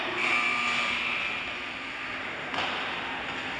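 Ice hockey play in a rink: a steady wash of skates on the ice and general arena noise, with sharp stick or puck knocks at the start and about two and a half seconds in. A faint, brief high held tone sounds for about a second, starting roughly half a second in.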